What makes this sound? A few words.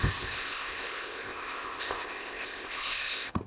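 airbrush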